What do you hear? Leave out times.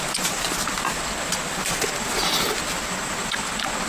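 Close-up eating sounds: irregular sharp clicks and crunches of chewing fried frog, with a wooden spatula tapping and scraping a metal wok, over a faint steady high hiss.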